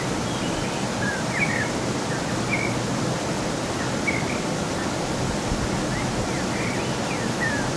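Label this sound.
waterfall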